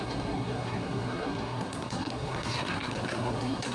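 Close-up drinking sounds: ice clinking in a glass of water and swallowing, heard as a string of short, sharp, irregular clicks over a low steady hum.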